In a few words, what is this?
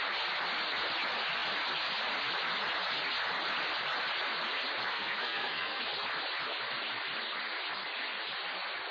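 applause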